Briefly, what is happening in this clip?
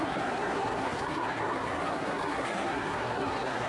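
Steady rushing wash of water along the shore, with no distinct engine note.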